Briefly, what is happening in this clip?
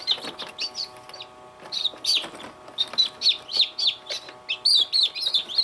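Newly hatched chicks and quail chicks peeping, many rapid high-pitched cheeps over a steady hum.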